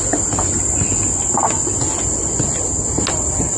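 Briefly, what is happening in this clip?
A steady, high-pitched drone of forest insects.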